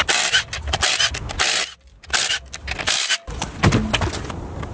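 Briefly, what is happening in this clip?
Metal clicks, scrapes and clanks from a steel hydraulic floor jack being set under a car and its handle pumped to lift it, with a few louder metal knocks.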